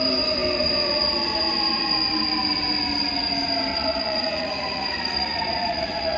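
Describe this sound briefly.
Seoul Subway Line 8 electric train pulling into the station and braking. Its inverter-driven traction motors whine in several tones that fall steadily in pitch as it slows, over a rumble of wheels on rail, with a steady high-pitched tone running alongside.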